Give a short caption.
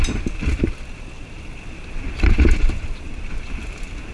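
Mountain bike riding fast down rough dirt singletrack: tyre noise and a steady low rush.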